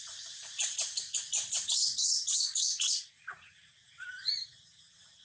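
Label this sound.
insects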